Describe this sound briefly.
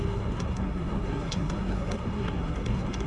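Chewing and biting while eating fried chicken, with small scattered clicks of handling the food, over a steady low hum inside a car.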